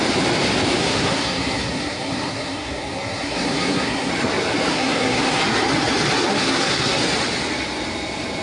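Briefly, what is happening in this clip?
Small sea waves breaking and washing up a sandy beach.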